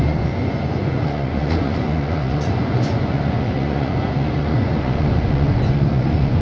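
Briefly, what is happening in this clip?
Cabin noise inside a moving VDL Berkhof Ambassador 200 city bus: a steady low rumble of engine and road.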